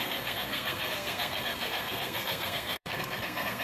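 HO-scale model steam locomotive's onboard sound chuffing at a fast, even beat as it runs, with room noise underneath. The sound cuts out for an instant about two-thirds of the way through.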